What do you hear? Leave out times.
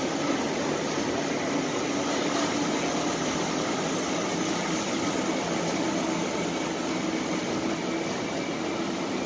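Diesel engines of large Claas tractors running steadily as they drive across a stage, a continuous rumble with a faint drifting engine note.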